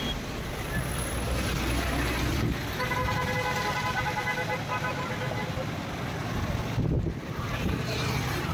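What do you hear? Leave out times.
Road traffic of motorcycles, scooters, an auto-rickshaw, cars and a truck passing on a wet road.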